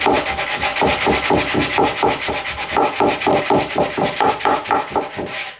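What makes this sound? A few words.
sandpaper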